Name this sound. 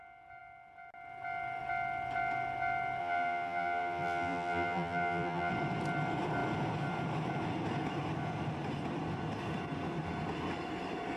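crossing bell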